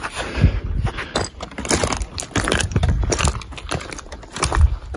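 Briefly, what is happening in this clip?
Trail-running shoes crunching over loose scree and rock, with trekking-pole tips clicking against the stones: an irregular run of crunches and clicks.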